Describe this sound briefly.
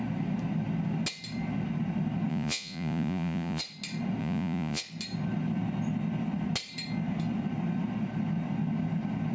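Gas forge burner running with a steady rush.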